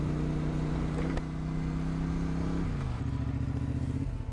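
Triumph America motorcycle's parallel-twin engine running steadily under way, then dropping in pitch about three seconds in as it slows and settles to a lower, even note.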